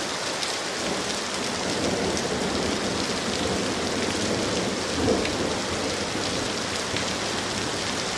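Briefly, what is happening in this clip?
Steady rainfall.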